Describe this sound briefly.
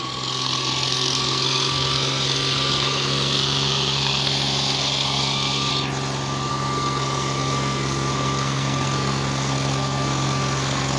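John Deere 5039D tractor's three-cylinder diesel running steadily under load as it pulls a disc harrow through dry soil, with a thin whine above the engine that rises slowly in pitch.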